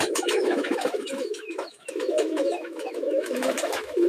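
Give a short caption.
A flock of domestic pigeons cooing continuously, many birds at once, with occasional sharp clicks among them.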